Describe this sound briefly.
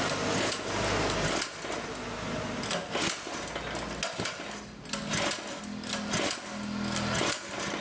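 Honda GX160-type petrol engine being pull-started again and again by its recoil starter: rasping pulls mixed with many irregular clicks and rattles, and the engine never fires. It won't start, which the owner puts down to a dead spark plug and a starter that feels loose.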